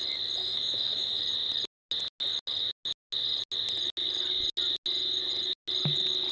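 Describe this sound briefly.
Night insects, likely crickets, trilling in a steady high-pitched chorus, broken by many brief moments where the sound cuts out completely.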